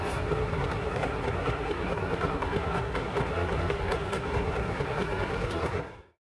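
John Deere 7930 super stock pulling tractor's engine idling loudly and steadily at rest after its pull; the sound drops away abruptly about five and a half seconds in.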